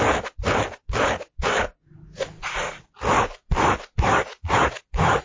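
12.5 oz raw short-slub selvedge denim, indigo warp with black weft, being scratched: about a dozen quick scratch strokes at roughly two a second, with a short pause a little past one and a half seconds in. The scratch has a crisp, classic raw-denim tone, without the jaggedy, sandy sound of slub denim.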